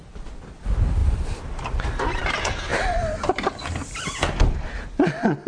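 Wind buffeting a clip-on microphone outdoors, with scattered knocks and rustling and a short chicken call about three seconds in; a man laughs at the end.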